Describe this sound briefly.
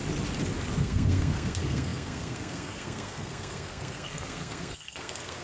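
Heavy rain falling steadily on leaves and foliage.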